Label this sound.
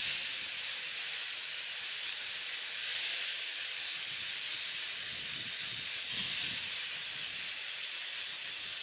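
angle grinder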